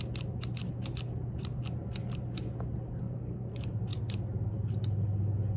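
Light, quick metallic clicks and ticks, more than a dozen at irregular intervals, from a PSA Dagger 9mm pistol handled up close: the slide is shifted and rocked on the frame to show its slide play.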